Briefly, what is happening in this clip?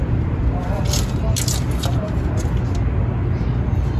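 Hands crumbling and pulling soil away from a young maple seedling's roots.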